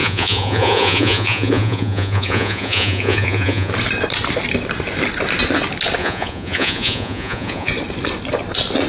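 Close-miked eating of pizza with a crisp crust: faint crunching bites and chewing, with forks clicking and scraping in aluminium foil trays in scattered short ticks.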